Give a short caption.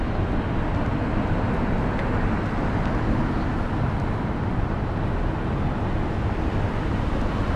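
City street traffic: a steady hum of cars.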